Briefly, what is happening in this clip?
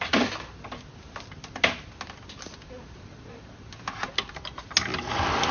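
Light clicks and rattles of multimeter test leads being handled on the projector.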